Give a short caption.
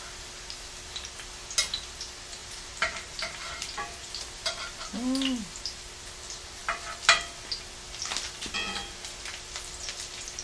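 Cauliflower fritters frying in oil in a pan, a steady crackling sizzle with scattered pops.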